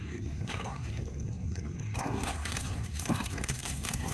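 A hooked fish splashing and thrashing at the water's surface as it is scooped into a landing net, the splashes coming thick and fast from about halfway through.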